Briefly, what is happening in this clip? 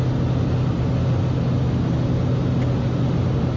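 Cessna 208B Caravan's single Pratt & Whitney PT6A turboprop and propeller running steadily, heard inside the cockpit as a constant loud drone with a strong low hum.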